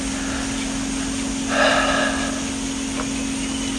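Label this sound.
breathing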